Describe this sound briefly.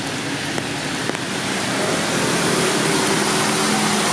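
Steady rain, with a car passing on the wet road.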